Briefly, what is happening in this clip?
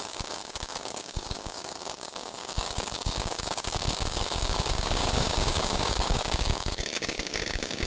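Ground fireworks burning: fountains and crackling 'dino egg' fireworks.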